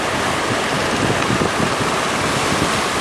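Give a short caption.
Steady rush of rough sea surf breaking, with wind gusting on the microphone.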